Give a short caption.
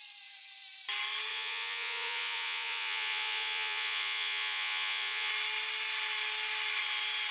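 Handheld rotary tool spinning at high speed with a small sanding drum, grinding along a small iron blade: a steady high whine over an abrasive hiss.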